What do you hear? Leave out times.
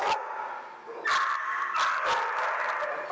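Several dogs barking and yipping over one another, almost without pause, with some whining among the barks.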